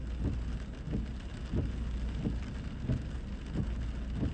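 Heavy rain falling on a car, heard from inside, over a steady low rumble. Soft knocks come about every two-thirds of a second.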